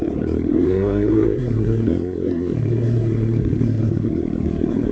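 MRF 140 RC-Z pit bike's single-cylinder four-stroke engine under way on a dirt track: the revs climb for about a second and a half, drop sharply, then pick up and run on at varying revs. The engine is still being run in, with the throttle not opened fully.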